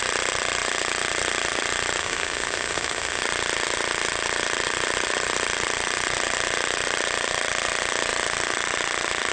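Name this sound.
model engine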